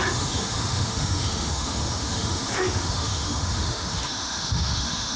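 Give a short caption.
Cut pine branches rustling and knocking as they are handled and dropped into a wheelbarrow: a few short, separate noises. Under them runs a steady high insect buzz and a low outdoor rumble.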